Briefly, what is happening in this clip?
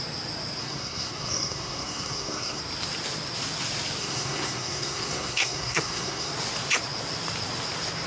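Steady high-pitched drone of a forest insect chorus.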